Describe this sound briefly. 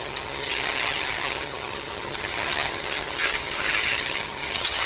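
Wet, gravelly concrete being dumped from a wheelbarrow and worked by hand: shovels and rakes scraping and crunching through the mix, with many short scrapes and knocks over a steady low hum.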